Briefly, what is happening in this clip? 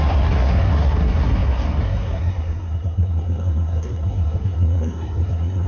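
Running noise inside a PKP Intercity passenger coach on the move.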